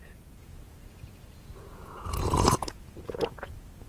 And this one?
Drink slurping sound from a cup
Drink slurping sound from a mug or cup of hot tea/coffee
sipping, drinking, beverage, slurp